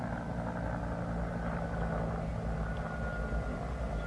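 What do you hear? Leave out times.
Aircraft engine rumbling steadily, with a thin high whine that slowly falls in pitch.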